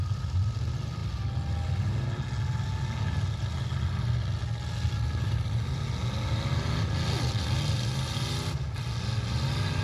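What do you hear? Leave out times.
Several demolition derby cars' engines running together in a loud, steady drone, revving up and down as the cars push and ram each other.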